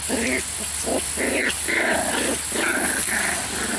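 Miniature schnauzer puppies growling in play: a run of short, rough little growls, several to a second or so, as they tussle over a toy.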